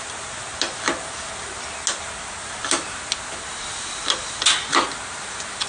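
Irregularly spaced sharp metallic clicks and taps, about nine single ones with the loudest pair about four and a half seconds in, from hands and a tool working on the riding mower's battery terminals and hold-down.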